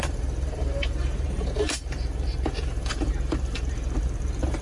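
Ford Everest's 2.5-litre diesel engine idling steadily, heard inside the cabin, with a few sharp clicks of the plastic centre console lid being opened; the loudest click comes about one and a half seconds in.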